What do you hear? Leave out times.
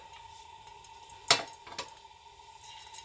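A few sharp clinks of kitchenware being handled.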